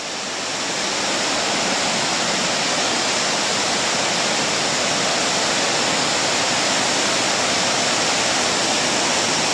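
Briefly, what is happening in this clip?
River rapids rushing below a suspension bridge, a loud steady sound of white water.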